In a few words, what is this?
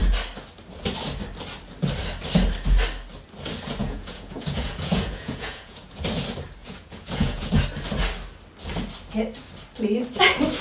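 breathing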